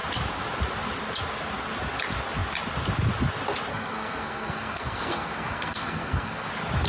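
Hand-eating sounds: chewing and small mouth clicks, with fingers mixing rice against metal plates, giving scattered light clicks and a couple of low thumps, over a steady faint hum.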